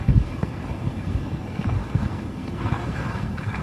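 Wind buffeting the camera microphone and water rushing beneath an inflatable towable tube being pulled by a boat, with a few low thumps in the first half second.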